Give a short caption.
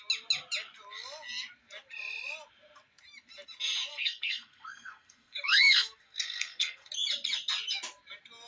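Parrot squawking and chirping: a long run of short calls, clicks and rising-and-falling whistles.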